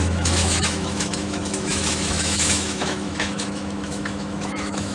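A cardboard gift box being handled and its lid worked off: faint scraping and a few soft taps over a steady low hum.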